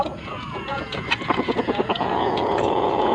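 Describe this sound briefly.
Gamecock clucking.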